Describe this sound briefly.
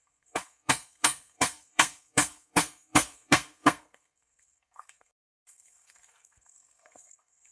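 Repeated tool strikes on the wooden poles of a stick-built cage trap.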